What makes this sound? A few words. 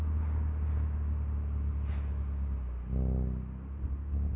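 car exhaust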